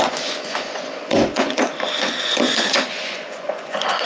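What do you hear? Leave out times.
Sharp, irregular clicks and snaps of hard plastic, with brief scraping between them, as a small screwdriver pries at an old Mazda MX-5 key's plastic chip housing. The immobiliser chip is stuck fast and seems to be glued in.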